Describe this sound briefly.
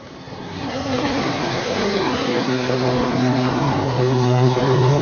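Battery lawn mower's electric motor off while the mower is turned, with a few light clicks.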